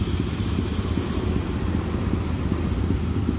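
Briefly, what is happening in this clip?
A coach bus engine running with a steady low rumble.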